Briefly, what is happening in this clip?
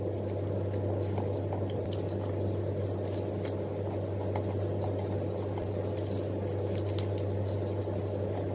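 Soft eating sounds and small utensil clicks scattered over a steady low hum.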